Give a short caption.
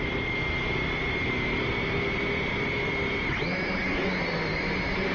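Small cheap quadcopter drone's electric motors and propellers running, heard from on board the drone: a loud steady high whine over a dense rushing noise.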